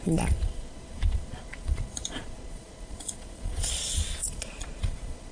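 Computer mouse buttons clicking irregularly, about one click or pair of clicks a second, as objects are selected and moved in a drawing program. A brief soft hiss comes about three and a half seconds in.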